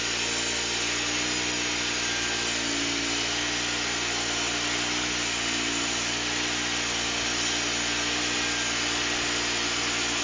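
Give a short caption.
Wood-Mizer LT35 portable band sawmill running.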